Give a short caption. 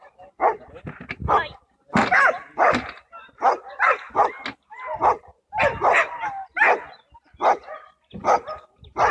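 A dog barking over and over.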